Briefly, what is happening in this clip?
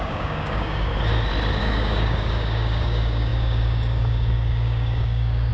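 Diesel engine of a 1984 Peterbilt 362 cabover semi pulling under load.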